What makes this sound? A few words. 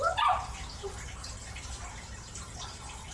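dog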